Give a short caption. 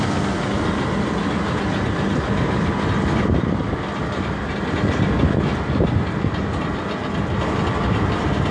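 Speed Star 40 water-well drilling rig running, its engine giving a steady, heavy mechanical drone.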